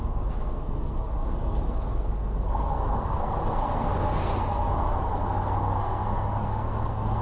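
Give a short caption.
Ural logging truck's YaMZ-238 V8 diesel running steadily while the truck drives.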